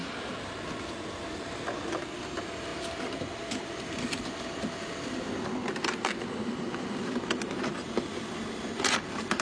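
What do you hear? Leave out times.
Plastic knocks, clicks and rattles as a plastic exhaust fan housing and its flexible duct are handled and fitted to a laser engraver.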